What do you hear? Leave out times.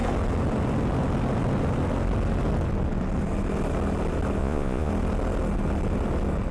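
Honda 390 single-cylinder four-stroke kart engine at racing revs, heard onboard. Its pitch drops several times as the driver lifts for corners and climbs again under acceleration on each exit.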